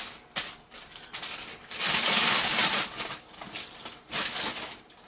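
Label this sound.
paper bag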